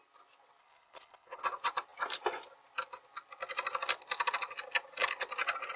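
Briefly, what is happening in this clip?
Hand tools scraping and wire-brushing rust and packed wood-chip debris off the inside of the sheet-metal cover of a Makita 7100-B electric chain saw: a dry, high-pitched scratching in long strokes, broken by short pauses and some scattered scrapes.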